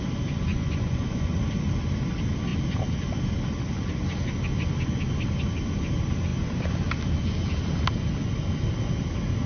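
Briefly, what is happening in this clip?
Swamp ambience: a steady low rumble with faint, rapid high ticking that comes and goes in runs, and a few sharp clicks.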